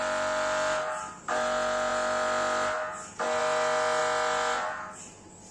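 GE MRI scanner's gradient coils buzzing during a scan sequence: three loud buzzes about a second and a half long, each held at one steady pitch, separated by short gaps, the last fading out about a second before the end.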